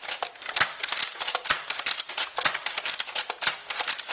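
Nerf blaster firing in a Nerf battle: sharp plastic clicks and clacks, a strong one about once a second with lighter clatter between.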